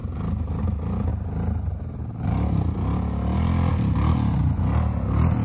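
ATV engine revving up and down again and again as the quad, stuck in a deep mud hole, fights to drive out. It gets louder about two and a half seconds in.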